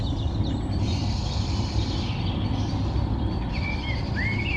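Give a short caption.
Outdoor rural ambience: several birds calling and singing in short, scattered chirps and trills over a steady low background rumble.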